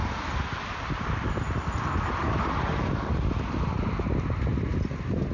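Wind buffeting a phone's microphone: a steady, loud, rumbling rush.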